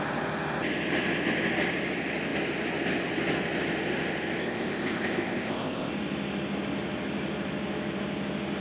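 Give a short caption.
Outdoor crowd ambience: many people talking indistinctly over a steady low hum, the sound changing abruptly several times.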